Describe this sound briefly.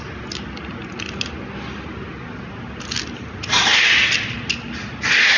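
Aluminium truss clamp being handled and worked open.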